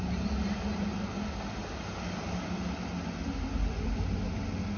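Rough sea surging and washing across a flooded waterfront, a steady rumble of moving water with a low drone running underneath.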